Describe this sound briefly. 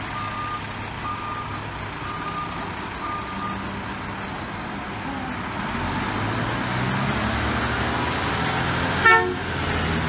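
Mack front-loader garbage truck's reversing alarm beeping steadily over its diesel engine.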